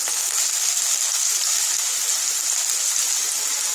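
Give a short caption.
Chopped onion and panch phoron frying in mustard oil in a nonstick kadai over a low flame: a steady high sizzle.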